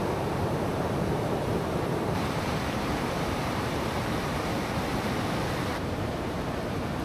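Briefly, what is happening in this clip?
Steady rushing of a rocky stream's rapids, an even, unbroken water noise that shifts slightly in tone a few times.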